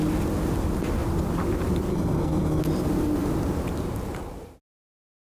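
A vehicle engine running with a steady hum, with a couple of faint clicks over it; the sound cuts off abruptly about four and a half seconds in.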